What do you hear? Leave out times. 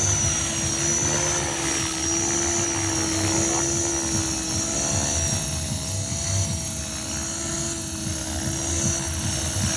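Radio-controlled model helicopter in flight, its motor and rotors giving a steady high-pitched whine that wavers slightly in pitch.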